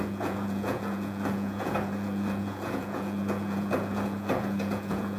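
Daewoo DWD-FT1013 front-loading washing machine running with its drum turning a wet load: a steady motor hum with soft knocks from the tumbling laundry about two to three times a second.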